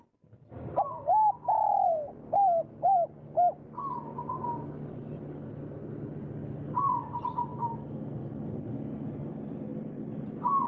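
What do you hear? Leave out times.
Spotted dove cooing repeatedly.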